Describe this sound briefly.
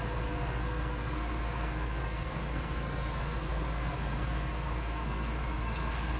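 Farm tractor's diesel engine running steadily under load, heard from inside the cab, with a rattly drone.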